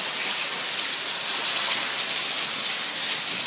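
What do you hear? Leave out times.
Small waterfall dropping from a rock ledge and splashing onto rocks and a shallow pool: a steady, even patter of falling water.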